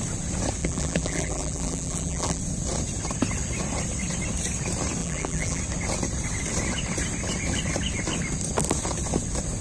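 Village cattle grazing, tearing and chewing grass in small faint crunches, over a steady high hiss. One sharp click about eight and a half seconds in is the loudest sound.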